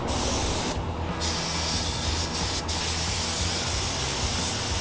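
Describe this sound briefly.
Gravity-feed Fuji spray gun spraying black paint: a steady hiss of atomising air, cut off briefly many times as the trigger is released between passes.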